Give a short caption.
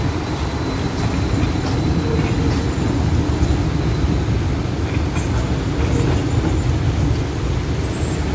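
A standing vehicle hums steadily on two low tones.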